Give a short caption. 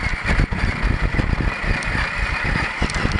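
Electric motor and gears of a 1/10-scale Axial Deadbolt RC crawler whining as it drives, heard through its onboard camera, over a steady rumble and rattle from the tyres and chassis on rough ground.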